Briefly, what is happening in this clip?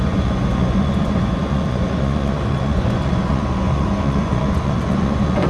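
Wind rumbling on the microphone.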